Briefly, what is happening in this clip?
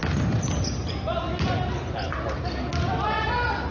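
A basketball bouncing on a hardwood court with irregular knocks, amid indistinct shouts and chatter from players and spectators.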